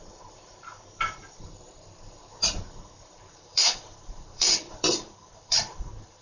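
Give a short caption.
Metal spoon scraping and clinking against a steel wok while stirring chopped vegetables: about nine irregular strokes, with quiet between them.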